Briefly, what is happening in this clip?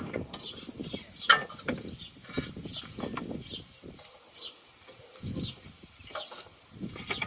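A plastic windscreen-washer bottle being handled and fitted in a car's engine bay.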